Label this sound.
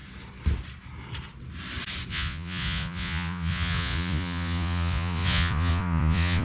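draining oil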